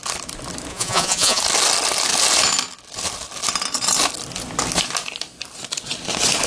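Clear plastic packaging bag crinkling as hands handle it and pull out the parts, in irregular rustling bursts with a few sharp clicks.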